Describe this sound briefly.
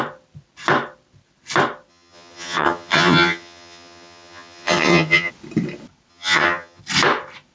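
Chef's knife slicing garlic and onion on a wooden cutting board.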